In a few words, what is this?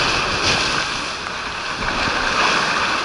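water slide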